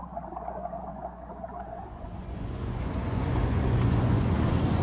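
Vehicle engine and road noise swelling in from about halfway through, with a steady low hum under it.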